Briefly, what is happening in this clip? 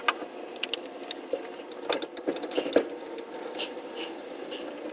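Hand tools and metal parts being handled while working on a car's clutch and drivetrain: scattered clicks, clinks and knocks with some rubbing and scraping, over a faint steady hum.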